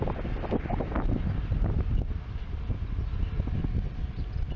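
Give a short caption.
Wind buffeting the microphone of a camera riding along on a moving bicycle.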